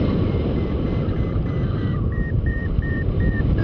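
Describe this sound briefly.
Paragliding variometer beeping over wind rush on the microphone.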